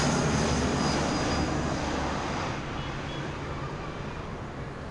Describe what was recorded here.
This recording is made from a rooftop in Pakuriya, a neighbourhood very close to Dhaka international airport. You get to hear the overhead airplanes from very close.